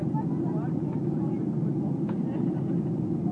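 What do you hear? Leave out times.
Steady drone inside the cabin of a Boeing 737 airliner on descent: engine and airflow noise at an even level, with faint passenger chatter in the background.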